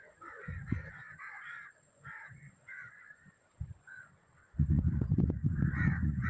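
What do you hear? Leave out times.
Crows cawing over and over.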